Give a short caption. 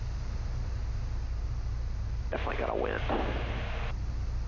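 Piper Cherokee 180's four-cylinder Lycoming engine running steadily as a low, even drone, heard through the cockpit headset intercom on final approach.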